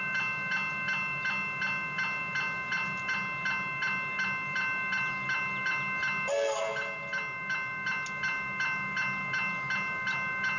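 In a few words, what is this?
crossing bell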